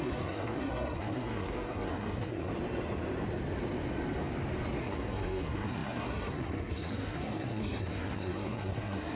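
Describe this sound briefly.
Double-stack container train of freight well cars rolling past at close range, its steel wheels running on the rails with a steady, loud rumble.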